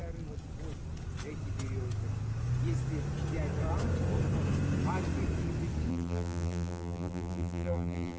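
A river motor ship's diesel engine running with a steady low hum that grows louder and rises slightly in pitch about one and a half seconds in, under passengers' chatter on deck.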